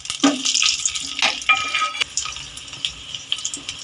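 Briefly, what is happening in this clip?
Prawns sizzling in hot oil in an aluminium kadai, with a steel ladle repeatedly clicking and scraping against the pan.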